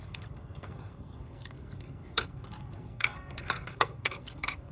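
Metal spoons and forks clicking and scraping against plates and bowls in sharp, irregular clicks, more frequent in the second half, over a low steady hum.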